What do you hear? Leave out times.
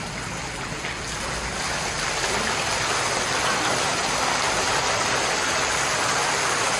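Pool water features running.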